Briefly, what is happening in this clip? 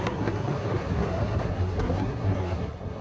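Miniature park train running along its track, heard from one of its open cars: a steady rumble of the wheels on the rails with clacking.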